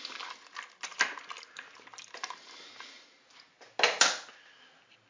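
Wooden spoon stirring pasta, chopped tomatoes and water in a multicooker's metal bowl: scraping and sloshing with small knocks against the bowl, then a single louder knock about four seconds in.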